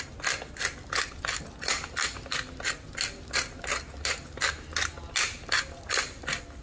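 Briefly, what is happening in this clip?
Pepper mill grinding black peppercorns.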